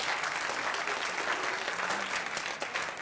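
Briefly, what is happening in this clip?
Audience applauding.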